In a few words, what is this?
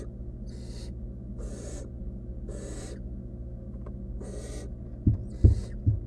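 barn owl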